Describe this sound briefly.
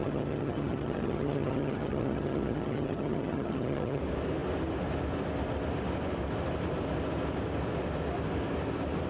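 Steady drone of a De Havilland Canada Dash 8 Q400's turboprop engines and propellers at taxi power, heard inside the cabin beside the propeller: a hum of several steady tones over a rushing noise.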